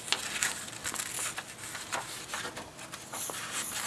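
Pencil scratching on a strip of paper in short, irregular strokes as a message is handwritten.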